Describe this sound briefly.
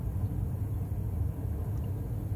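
Steady low rumble of a running machine, even and unbroken throughout.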